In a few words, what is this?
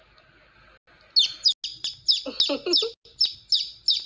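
chick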